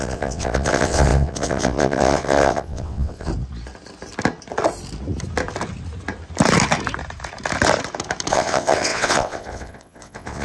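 Bicycle ridden over cracked asphalt, heard from on the bike: irregular rattling, knocks and jolts over a low tyre rumble on a rough, bumpy ride.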